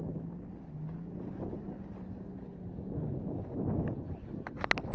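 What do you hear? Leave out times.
Off-road 4x4's engine running, a steady low hum that steps up and down in pitch a little, with wind noise on the microphone.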